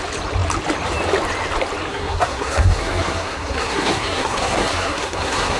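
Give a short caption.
Water trickling and lapping at the lakeshore, with wind buffeting the microphone in low thumps.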